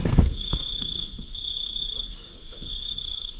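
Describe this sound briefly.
Night insects calling: a steady high-pitched chorus, with one insect near it calling in short on-and-off bursts. Now and then there is rustling and handling noise, and a few sharp clicks.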